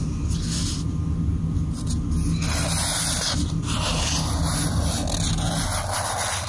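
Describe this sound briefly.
Fine-point felt-tip marker writing on lined notebook paper: scratchy strokes.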